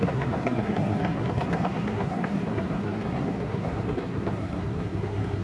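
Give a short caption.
2008 Caterpillar D7R Series 2 bulldozer's diesel engine running steadily under load as it rips soil, with the steel tracks clanking and rattling.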